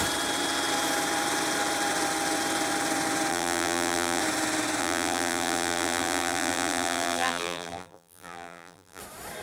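Black & Decker cordless drill running steadily at full speed, drilling into a square steel tube, its pitch sagging slightly before it stops about seven and a half seconds in; a few short, quieter sounds follow. The drill's six-year-old batteries are, by the owner's account, dead.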